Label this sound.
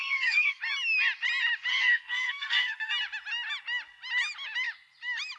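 bird flock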